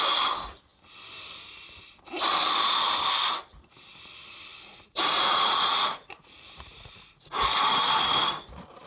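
A person blowing hard into a balloon to inflate it: four long, forceful exhalations about two and a half seconds apart, with quieter breathing in between.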